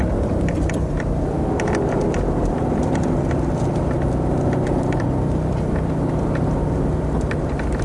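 Steady rumble of road and engine noise inside a moving car, with scattered sharp ticks of rain hitting the car.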